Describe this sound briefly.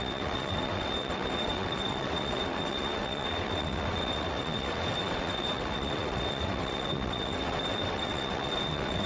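A 150-ton hydraulic rubber moulding press running: a steady mechanical rushing noise with a constant high-pitched whine held over it.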